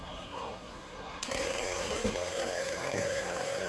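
A steady, high-pitched mechanical drone from a small motor or power tool starts suddenly about one and a half seconds in and holds on. A single sharp click, consistent with a car door latch opening, comes shortly after.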